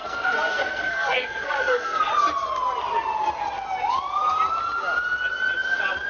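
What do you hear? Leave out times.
An emergency vehicle siren on a slow wail.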